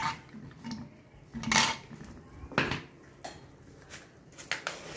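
Steel spoon stirring oats into milk in a steel pot, scraping and clinking against the pot in irregular strokes, the loudest clinks about two and three seconds in.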